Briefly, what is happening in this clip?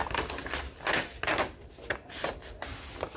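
Sheets of printer paper handled and turned over by hand.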